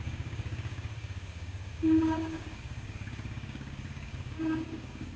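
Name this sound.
engine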